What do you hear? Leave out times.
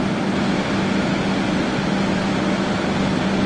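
Rooftop enclosed belt conveyor running steadily: a constant hum under an even rushing machine noise that does not change.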